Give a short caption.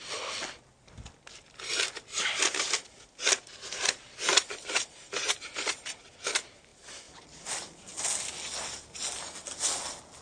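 Coax cable being handled and dragged.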